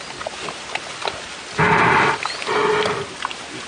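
A pig grunting twice close by, two harsh noisy grunts about halfway through, the second with a steadier pitch.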